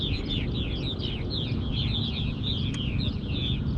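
Birds chirping steadily, a quick run of short falling chirps, several a second, over a low steady hum.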